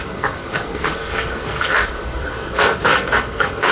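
Clear plastic punched sheet protector crinkling and rustling irregularly as it is handled while tempera paint is squeezed into it, with a few sharper crackles about three seconds in.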